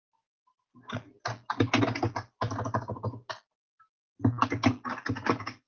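Typing on a computer keyboard: two quick runs of key presses, the first starting about half a second in and the second after a short pause, as a username and password are entered into a login form.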